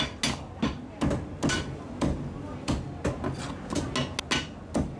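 Chinese cleaver chopping a cooked chicken into pieces on a thick wooden chopping block: a quick, uneven run of sharp chops, about two a second, each blade strike knocking into the wood.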